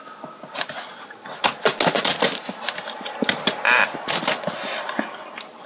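Keys on the braille keyboard of a BrailleNote Apex notetaker being pressed, heard as two quick runs of clicks, the first about one and a half seconds in and the second past the middle.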